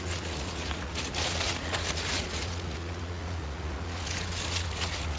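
Dry fallen leaves rustling and crunching underfoot as wire-haired dachshund puppies scamper through forest leaf litter and someone walks after them. The crackling comes in irregular spells with a short lull a little past the middle, over a steady low hum.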